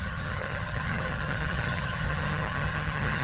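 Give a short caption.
Sea-Doo personal watercraft engine running steadily at speed.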